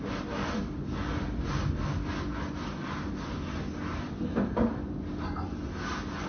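Repeated rubbing strokes, about two a second, over a steady low hum, with a louder knock a little past halfway.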